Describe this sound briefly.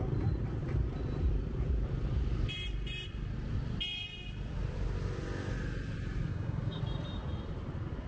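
Heavy street traffic of cars and motorbikes running steadily, with several short horn beeps.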